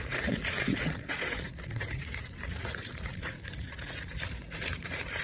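Thin clear plastic packaging crinkling and crackling irregularly as fingers handle and pull at the cellophane sleeve around a marker pen.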